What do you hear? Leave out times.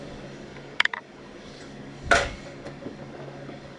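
Sheet-metal duct pieces clinking and knocking as they are handled and set down: a handful of sharp metallic clinks, spaced irregularly.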